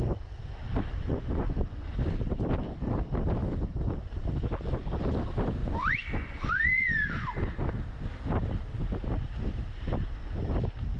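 Wind buffeting a helmet-mounted GoPro Hero 10 microphone while riding a bicycle, a loud, rumbling rush throughout. About five and a half seconds in, a short high-pitched sound glides upward, followed by a second one that rises and then falls.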